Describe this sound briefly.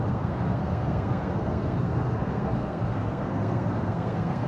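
Steady low rumble and hum of an MTR M-Train standing at an underground platform with its doors open, in the station's echoing hall.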